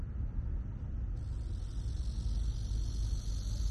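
Outdoor ambience: a steady low rumble, joined about one and a half seconds in by the high, continuous chirring of insects.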